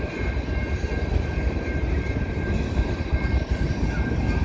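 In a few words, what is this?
freight train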